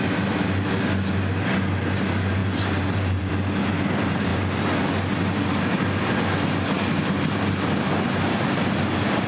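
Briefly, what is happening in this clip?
Double-stack intermodal freight cars rolling past, a loud, steady rumble of steel wheels on rail with some clickety-clack.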